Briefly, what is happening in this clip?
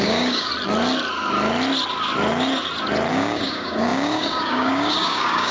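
Chevrolet Camaro with a cammed LS V8 doing burnout donuts. The engine runs steadily.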